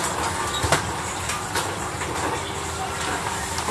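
Busy night-market background: steady hiss and distant chatter, with scattered short clicks and taps, the sharpest about a second in.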